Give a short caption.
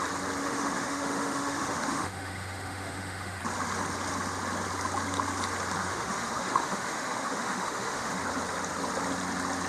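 Steady rush and trickle of a shallow rocky creek, with a low steady hum underneath.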